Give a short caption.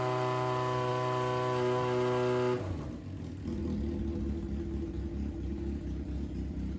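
Honda CBX400F's air-cooled inline-four running through open straight pipes.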